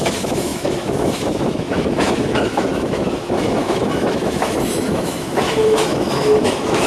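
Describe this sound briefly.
Electric local train running, heard through an open window: steady track rumble with the wheels clicking over rail joints.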